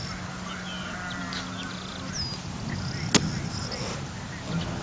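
Outdoor ambience with scattered birds chirping in short whistles and trills over a steady low hum that fades about two seconds in. One sharp click comes about three and a half seconds in.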